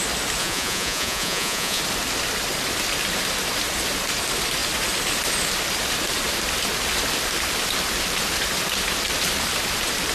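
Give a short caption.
Steady rain: an even hiss of falling rain with scattered sharper drop ticks throughout.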